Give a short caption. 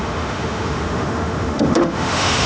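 The 4.6-litre V8 of a 2003 Mercury Grand Marquis idling steadily.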